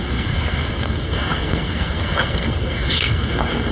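A few faint, scattered clicks and taps of a wooden rigid heddle loom being worked by hand, the sharpest about two and a half seconds in, over quiet room tone.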